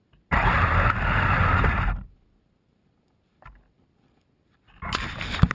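Kyosho Blizzard SR radio-controlled snowcat's electric drive and tracks running through snow, heard from a camera mounted on the vehicle: one loud burst of about a second and a half, then near the end a shorter burst with sharp clatters.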